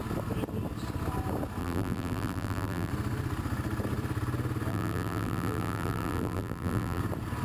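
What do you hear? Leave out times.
An engine running steadily at idle, a low even hum that does not change in pitch or level.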